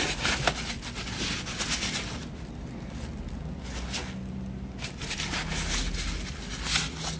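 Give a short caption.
Small plastic bag and rolled paper template rustling and crinkling as they are handled, in several short bursts.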